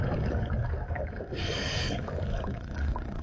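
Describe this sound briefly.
Scuba diver breathing underwater through a regulator.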